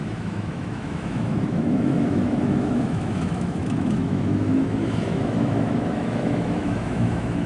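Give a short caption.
A Tobu 8000-series two-car electric train running by.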